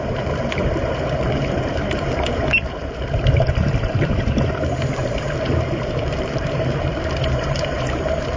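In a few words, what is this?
underwater bubbles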